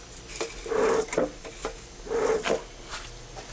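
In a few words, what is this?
bee smoker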